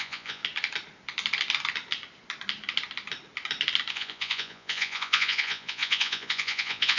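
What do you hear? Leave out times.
Typing sound test on a Nuphy Halo96 mechanical keyboard with its stock Gateron Baby Kangaroo switches and thick keycaps.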